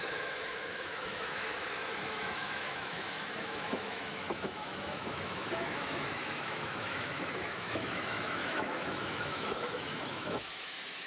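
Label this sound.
steam locomotive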